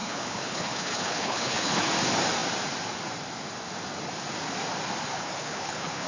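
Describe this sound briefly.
Surf washing onto a beach.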